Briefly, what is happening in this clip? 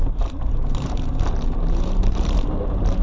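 Suzuki X-90's four-cylinder engine, heard from inside the cabin, revving hard under load, its pitch rising and falling again and again with throttle and gear changes.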